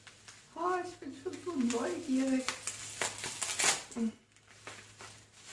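Clear plastic wrapping crinkling and rustling as it is pulled apart by hand to free a small packed item, densest and loudest around two and a half to three and a half seconds in.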